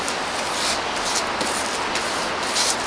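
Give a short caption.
Paintbrush strokes working thick Lizard Skin sound deadener onto foil-faced Kilmat mat and bare van floor metal: a series of short scratchy brushing sounds.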